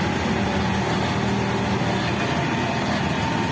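An engine running steadily under a constant dense noise, with a steady low hum and a fainter higher tone.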